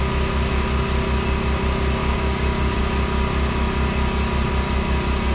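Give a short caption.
Caterpillar C15 diesel engine of a Kenworth T800 semi idling steadily, with an even low pulse and a thin steady whine on top that do not change.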